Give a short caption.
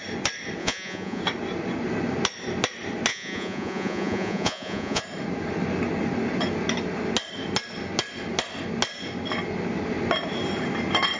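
A small hand hammer striking a metal shield boss against a steel anvil, blow after blow with a metallic clink.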